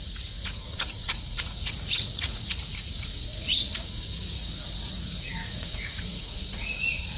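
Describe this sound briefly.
Gulab jamun dough balls deep-frying in ghee in a large karahi.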